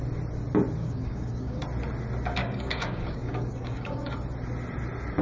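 Light metal clicks and taps as an aluminium brake balance-bar bracket is handled and set onto a row of kart master cylinders, the sharpest click about half a second in and a few more near the middle and end, over a faint steady low hum.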